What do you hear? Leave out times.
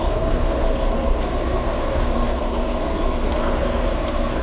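Steady hum and water noise from a reef aquarium's pumps and circulating water, with a few constant tones in the hum and a low rumble underneath.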